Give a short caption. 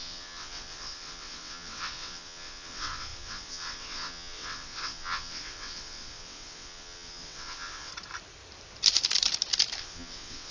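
Irregular scratchy rustles and small clicks of a small paintbrush dabbed and scrubbed against the plastic trucks and underside of a model locomotive.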